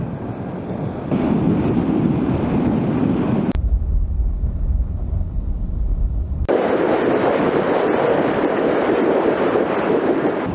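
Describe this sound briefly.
Wind rushing over the microphone of a scooter-mounted camera while riding, a loud, even rush.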